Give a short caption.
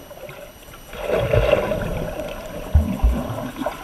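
Muffled underwater swishing of a swimmer moving through lake water, heard from inside a GoPro's waterproof housing.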